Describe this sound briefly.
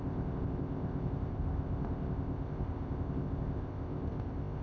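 Steady cabin noise of a jet airliner in flight, heard from inside the cabin: an even, deep rush of engine and airflow, with a faint steady hum.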